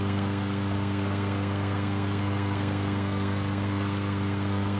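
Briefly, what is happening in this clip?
Lawn-Boy self-propelled push mower's engine running at a steady, unchanging speed after its water-flooded carburetor was cleaned and its fuel bowl drained; it runs smoothly.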